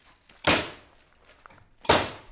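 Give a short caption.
Pneumatic framing nailer driving nails through wooden blocks into timber beams.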